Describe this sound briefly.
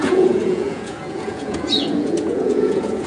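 Domestic pigeons cooing continuously in a small loft, several overlapping coos.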